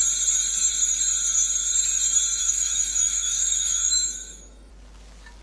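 Altar bells ringing as the chalice is raised at the consecration, a bright, continuous jingling ring that stops about four and a half seconds in.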